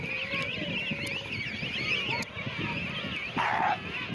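A king penguin colony calling: a dense mass of overlapping high, wavering whistles, with wind rumbling on the microphone. About three and a half seconds in, a short, loud, harsh burst of noise stands out for under half a second.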